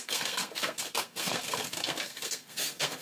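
Scissors snipping slits into a brown paper bag, with the paper rustling and crinkling as it is handled: a run of short, irregular cuts.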